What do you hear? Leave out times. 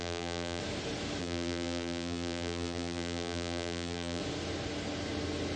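Steady mechanical drone with a constant low hum, the sound of workshop machinery running.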